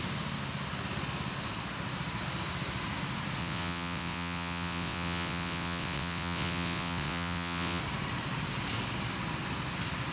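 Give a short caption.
Several small go-kart engines running together, a steady hum that grows louder as the karts come into the pit lane.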